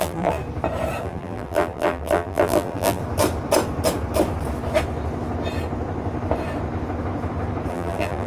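A cleaver chopping on a plastic cutting board: quick knocks about three a second for the first few seconds, then only the odd knock over a steady low hum.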